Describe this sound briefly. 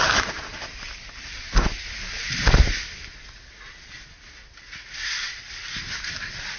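Rustling and scraping of clothing and gear against rock as someone moves in a tight cave passage, with a few sharp knocks.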